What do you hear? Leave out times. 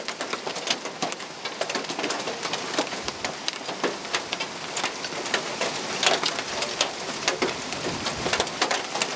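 Hail and heavy rain pelting clay roof tiles and a lawn during a strong hailstorm. A dense, steady hiss of rain is peppered with countless sharp clicks and knocks of single hailstones.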